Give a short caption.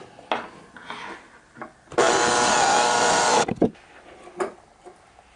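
Makita cordless drill running a bit at a steel angle bracket against a pine board, in two runs with a steady whine.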